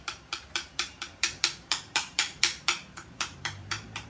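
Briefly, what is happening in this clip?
Spoon knocking and scraping against a ceramic mixing bowl while scooping out a thick cream cheese mixture.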